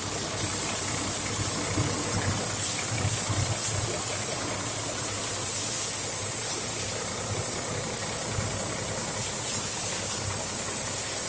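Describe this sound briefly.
Caterpillar 3306 10.5-litre turbocharged six-cylinder diesel engine running steadily on a test stand.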